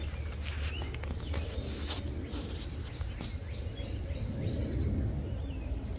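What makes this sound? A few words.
bird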